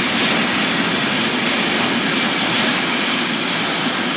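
Container freight train's wagons rolling past: a steady noise of steel wheels on rails, easing slightly near the end.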